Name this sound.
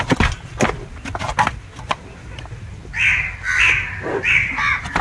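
crow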